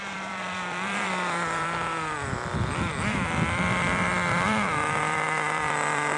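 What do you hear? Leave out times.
Small nitro (glow-fuel) engine of an RC buggy running on the road.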